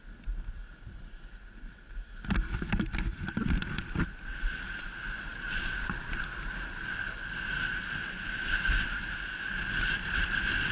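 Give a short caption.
Skis scraping and hissing over packed, rutted snow on a downhill run.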